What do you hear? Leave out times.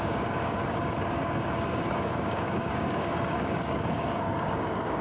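Electric dirt bike's motor and drivetrain whining under way, with tyre hiss on the wet road and wind on the microphone.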